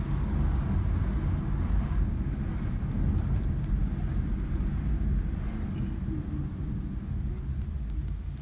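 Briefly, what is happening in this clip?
Car driving along, heard from inside the cabin: a steady low rumble of engine and tyres on the road that rises and falls slightly.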